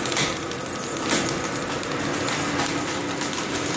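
Corn-puff extruder running: the motor-driven compression screw gives a steady mechanical hum over a hiss, with a few sharp clicks.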